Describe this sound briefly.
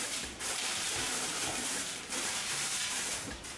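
Pebbly drainage substrate being spread and pushed around by hand on the bottom of a glass tank: a gravelly rustling and scraping in irregular strokes.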